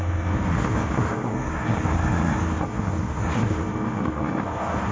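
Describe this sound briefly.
Ride noise inside a moving auto-rickshaw with open sides: its small engine running steadily under road and traffic noise that swells and eases with speed.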